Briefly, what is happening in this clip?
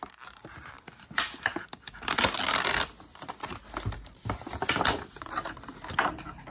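Clear plastic product packaging being opened by hand: irregular bursts of crinkling and tearing plastic with sharp clicks.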